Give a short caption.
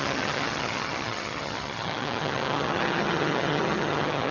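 Small waves breaking and washing up a sandy beach.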